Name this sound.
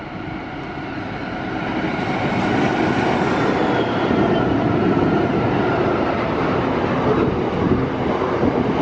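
freight train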